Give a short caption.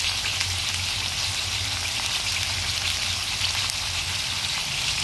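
Pork cutlets frying in oil in a steel pan, a steady sizzle with fine crackling spatter throughout.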